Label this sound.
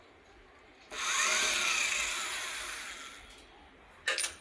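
drill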